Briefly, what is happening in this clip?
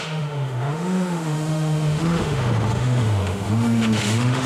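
Honda Civic rally car on a gravel stage, its engine revving up and dropping back again and again through gear changes as it approaches and passes.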